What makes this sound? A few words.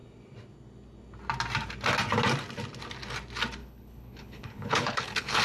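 aluminium foil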